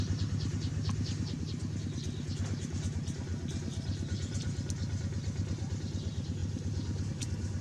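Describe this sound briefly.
A small engine running steadily with an even, rapid throb.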